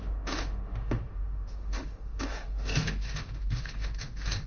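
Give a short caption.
Handling noise on a workbench.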